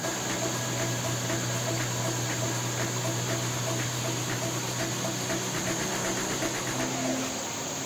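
Two angle grinders running steadily with a high whine: one spins a welded steel shaft while the other's flap disc grinds the turning shaft's surface smooth, turning it on the shaft in place of a lathe.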